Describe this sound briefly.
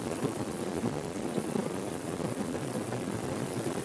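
Heavy rain falling steadily on a window.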